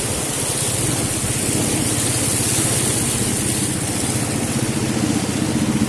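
Motorcycle engine running at low speed as it rides through floodwater, over a steady hiss of water spray. The engine grows louder near the end.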